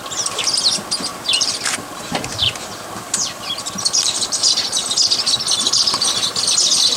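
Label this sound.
birds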